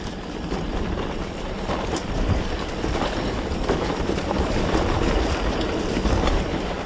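Mountain bike rolling over a rough track: a steady rumble of tyre noise with many small clicks and rattles, growing louder toward the middle and easing near the end.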